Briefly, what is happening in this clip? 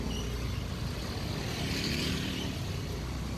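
Roadside traffic: a steady low rumble of small motorcycle engines and cars moving past at close range.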